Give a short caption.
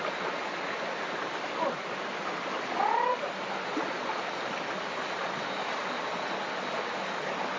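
Steady rushing of a shallow rocky stream, water flowing over and around boulders.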